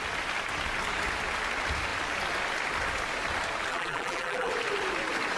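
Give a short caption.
Concert audience applauding.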